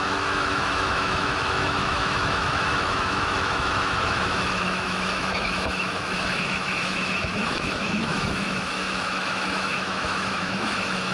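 Jet ski (personal watercraft) engine running steadily at speed, with water spray rushing alongside.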